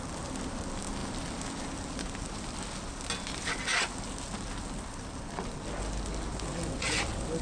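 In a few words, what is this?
griddle frying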